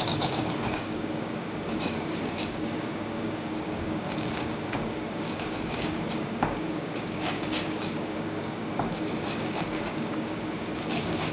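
Small kitchen knife sawing through the tough skin around the edge of a pineapple slice, crisp crunching strokes in short bursts every second or two.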